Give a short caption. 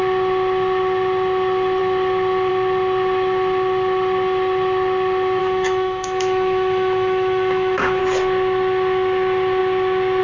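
Steady test tone from the NordMende Elektra 58 valve radio's loudspeaker, the volume at maximum, as a 460 kHz modulated signal from a signal generator is fed through its IF stages during alignment. The tone holds at its peak because the IF transformers are already trimmed to maximum.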